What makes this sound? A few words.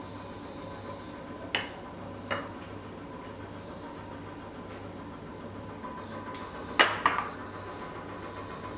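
dishes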